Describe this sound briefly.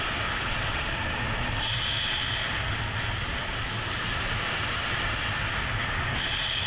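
Airflow buffeting the camera microphone in paraglider flight.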